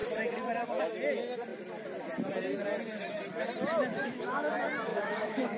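Several men talking over one another: overlapping crowd chatter with no single voice clear.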